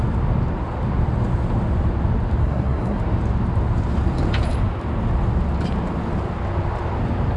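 Heavy rotator tow truck's diesel engine running steadily with a low rumble, with a couple of light clicks about four and a half and five and a half seconds in.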